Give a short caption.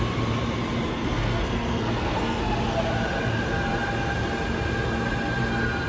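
An R160-series New York subway train running past on the far track, its wheels rumbling steadily on the rails. Over the rumble.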